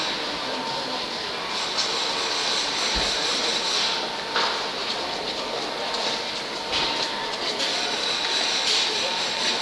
Tool Store, Szczecin, Poland
Inside the tool store.